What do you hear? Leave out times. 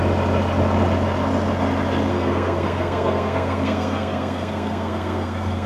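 Semi truck's diesel engine running steadily at low revs while the tractor-trailer backs up to a loading dock.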